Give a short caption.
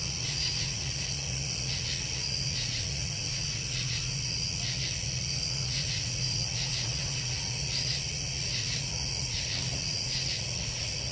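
Steady low industrial hum from the Casting Solutions foundry, with night insects chirping over it in an even, repeating rhythm.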